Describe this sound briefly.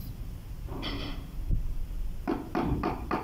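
Rubber mallet tapping a ceramic floor tile to bed it into the mortar.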